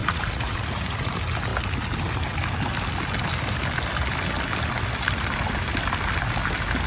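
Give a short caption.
Pool fountain jets splashing steadily into the water: a constant rush of falling water.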